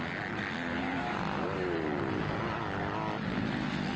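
Several motocross bikes' engines revving hard as they race past, with the pitch climbing and dropping through throttle changes and gear shifts, one rev falling away sharply about halfway through.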